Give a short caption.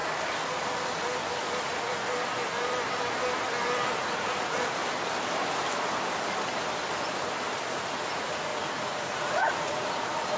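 Wild bees buzzing around their nest, several drones wavering in pitch over a steady background hiss.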